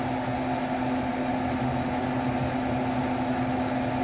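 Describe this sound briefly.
Steady electric fan motor humming in a kitchen.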